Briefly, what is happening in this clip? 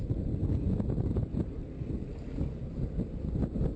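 Strong wind rumbling on the microphone on an open fishing boat at sea, with a few light clicks.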